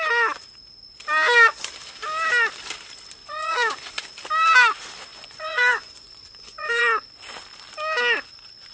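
An animal calling over and over, about ten short calls roughly a second apart, each one falling in pitch. A steady high tone runs underneath.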